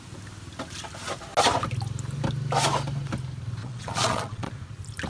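Water splashing and sloshing in several short splashes about a second apart, as the fish catch is handled in the boat.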